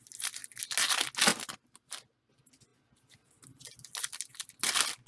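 Foil trading-card pack wrappers being torn open and crinkled in two bursts of a second or so each, with light clicks of handled cards between them.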